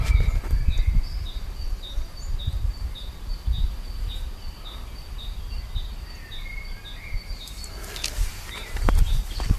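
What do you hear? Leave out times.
Wind buffeting the microphone as an uneven low rumble in gusts, with faint scattered bird chirps and a thin steady high tone behind them.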